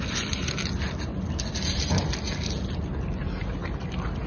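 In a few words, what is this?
cat kibble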